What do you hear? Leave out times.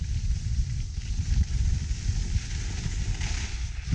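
Wind buffeting the camera's microphone in an uneven rumble during a ski descent, over a steady hiss of skis sliding on packed, groomed snow.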